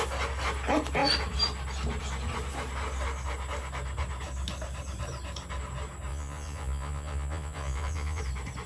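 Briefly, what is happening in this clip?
Rottweiler puppies panting steadily with open mouths.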